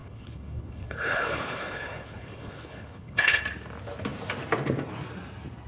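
A drawn-out hiss, then a sudden sharp clatter followed by a few light knocks.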